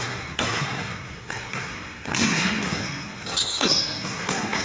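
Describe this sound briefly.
Basketball dribbled on a hardwood gym floor: about a dozen uneven bounces ringing in a large hall.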